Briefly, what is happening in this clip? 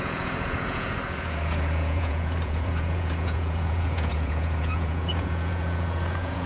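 International Harvester 5088 tractor's turbocharged six-cylinder diesel engine running steadily under load while it pulls a five-bottom moldboard plow.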